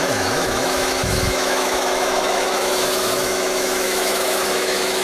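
Electric pressure washer running with a steady motor hum while its foam cannon sprays soap foam onto a car in a continuous hiss.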